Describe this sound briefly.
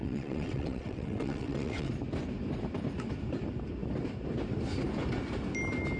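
Moving passenger train of the Millat Express: a steady rumble with the coach rattling and the wheels clacking over the track in many short clicks and knocks.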